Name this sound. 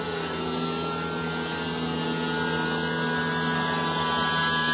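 RC airplane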